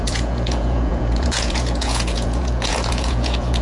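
Trading cards being handled by hand: crinkly rustles and scrapes at irregular intervals of about half a second to a second, over a steady low electrical hum.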